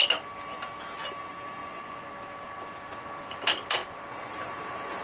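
Flat steel pieces being set into the jaws of a milling machine vise, metal clinking on metal: a quick run of three clinks just after the start and two more a little under four seconds in.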